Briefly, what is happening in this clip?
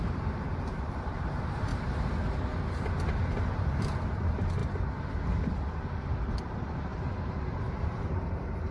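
Steady low rumble of road and engine noise heard inside the cabin of a moving Ford SUV while cruising, with a few faint clicks.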